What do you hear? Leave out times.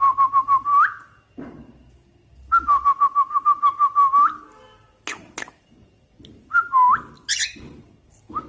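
Cockatiel whistling.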